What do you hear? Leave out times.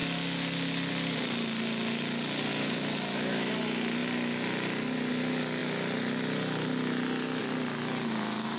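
Chevrolet pickup's Duramax V8 turbodiesel pulling a sled at full throttle.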